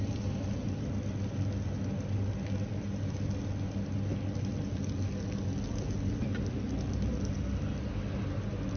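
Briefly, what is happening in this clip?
Food sizzling on a flat-top griddle over a steady low hum.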